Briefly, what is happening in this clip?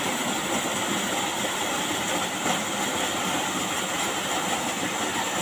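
Small waterfall pouring over rocks into a plunge pool: a steady rush of falling water.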